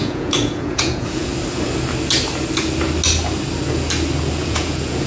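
A person chewing a mouthful of food close to the microphone, with irregular sharp mouth smacks and clicks about one or two a second.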